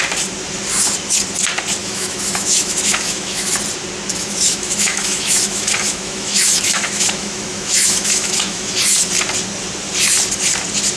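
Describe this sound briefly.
Paper pages of a book being turned and flicked by hand: bulky uncoated paper with rough, ruffled edges, rustling in short, irregular strokes one after another, over a steady low hum.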